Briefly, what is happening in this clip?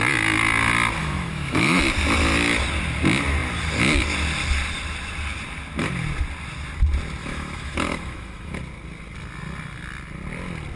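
Motocross bike engine ridden hard on a dirt track, heard close from an on-bike camera. It revs up in repeated rising sweeps and drops back between them.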